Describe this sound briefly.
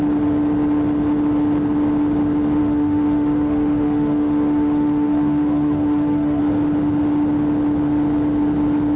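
Jet airliner's turbofan engine heard loud from inside the cabin beside the wing while climbing after takeoff: a steady drone with a strong humming tone.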